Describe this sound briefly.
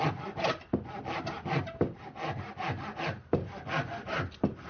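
1950s Disston keyhole saw cutting through a small strip of wood with rapid back-and-forth strokes, in a vise that keeps slipping and letting the blade bind.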